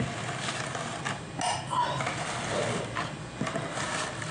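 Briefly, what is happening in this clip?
Hands working a thick wool batt on a drum carder's wire-toothed drum: irregular rustling and scraping of fibre on the carding cloth, in bursts, with a few sharp clicks and the sharpest click late on.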